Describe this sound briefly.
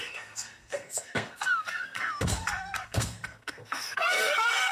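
Men laughing hard.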